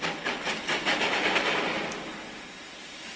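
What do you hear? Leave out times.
Steam locomotive working hard as it approaches.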